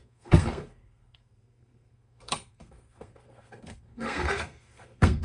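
A cardboard kit box being handled on a tabletop: a sharp knock early on, a lighter click near the middle, a stretch of rubbing and rustling, then another sharp knock near the end.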